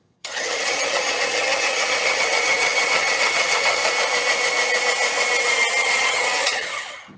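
Presto Salad Shooter electric slicer-shredder switched on just under half a second in, its motor running steadily with a high whine as jalapeño strips are pushed through the hopper and diced. It is switched off about six and a half seconds in and winds down.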